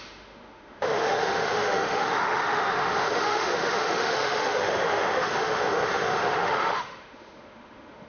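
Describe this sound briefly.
Pump powering a hydraulic ram puller that is drawing a shaft out of a Caterpillar 1693 engine block. The pump runs in a few short bursts.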